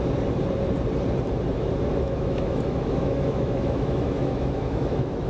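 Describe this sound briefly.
Cabin noise of an Embraer 190 taxiing: its General Electric CF34-10E turbofans run steadily at taxi power under the low rumble of the airliner rolling along the taxiway.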